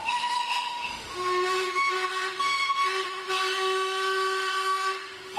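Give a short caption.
Several steam locomotives' whistles blown in long blasts one after another, at different pitches: a high whistle, a lower one and a deep one, sometimes two sounding together, over hissing steam.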